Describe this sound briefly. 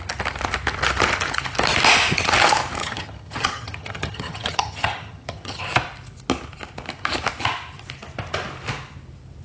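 Hands handling plastic packaging and cosmetic cases.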